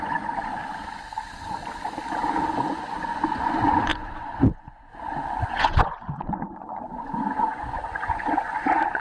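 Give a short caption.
Water heard through an underwater camera.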